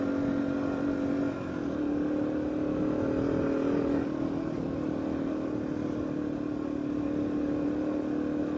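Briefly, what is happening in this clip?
Yamaha TW200's single-cylinder four-stroke engine running steadily as the motorcycle is ridden.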